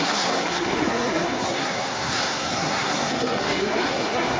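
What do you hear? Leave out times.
Boeing 777-200ER's twin turbofan engines idling steadily while the airliner holds on the runway before take-off: an even rush with a faint steady whine.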